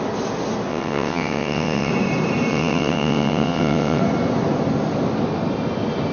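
Subway train running at the platform: a steady rumble with thin, high-pitched wheel squeals that come and go from about a second in.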